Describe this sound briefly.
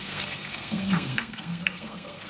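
Pastry brush spreading oil over dimpled bread dough, a soft wet swishing that swells and fades with the strokes. Scattered small clicks come as the brush is dipped into and tapped against a small steel cup.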